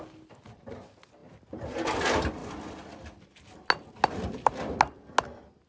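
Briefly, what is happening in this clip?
Stone masonry work: sharp knocks and clinks of stones and tools.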